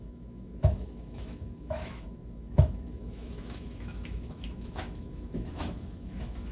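Plastic spatula knocking and scraping in an electric skillet as French toast is turned: two sharp knocks about a second and two and a half seconds in, a lighter one between, and a few soft clicks after.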